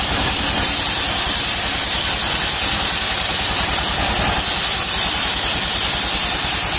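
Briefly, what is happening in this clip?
Sawmill band saw cutting lengthwise through a palm log.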